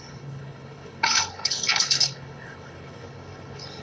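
Metal kitchen knife clinking and clattering against the tray in two short bursts, a little over a second in.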